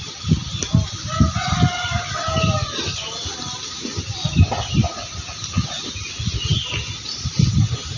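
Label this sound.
rooster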